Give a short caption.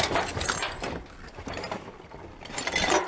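Rubbish rustling and clinking as gloved hands dig through a steel drum bin, shifting plastic packaging, cardboard boxes and containers.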